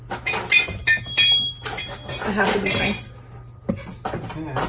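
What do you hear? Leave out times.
Kitchen clatter: metal utensils clinking and scraping against pots and dishes, with a container knocked down on a granite countertop, in a run of short, irregular clinks and knocks.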